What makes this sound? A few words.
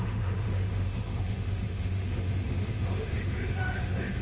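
truck engine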